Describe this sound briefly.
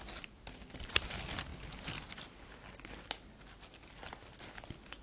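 Dry leaves crinkled and crushed between gloved fingers close to the microphone: irregular crackles and rustles.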